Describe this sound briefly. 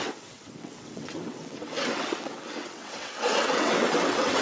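Rushing wind on the microphone during a fast downhill run on packed snow, mixed with the hiss and scrape of edges sliding over the piste.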